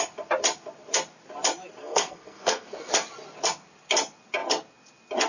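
Hammering at a large truck's wheel: evenly spaced sharp strikes, about two a second.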